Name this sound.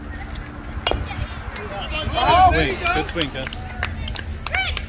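baseball bat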